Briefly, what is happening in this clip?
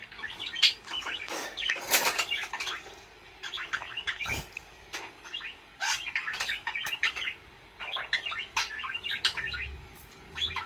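A beakless pet budgerigar chirping and chattering softly, in short rapid phrases that stop and start several times.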